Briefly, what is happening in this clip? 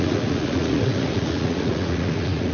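Two rear-end diesel-electric locomotives running under power at the back of a loaded coal train.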